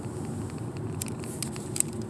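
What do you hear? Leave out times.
Car engine and road noise heard from inside the cabin.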